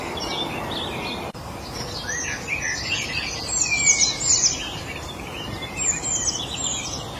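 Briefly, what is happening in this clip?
Many small birds chirping and singing in quick, overlapping high calls over a steady background hiss.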